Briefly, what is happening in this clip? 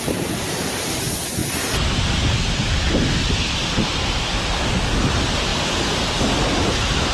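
Self-serve car wash high-pressure spray wand blasting water onto a car: a steady rushing spray that changes abruptly in level and tone a few times.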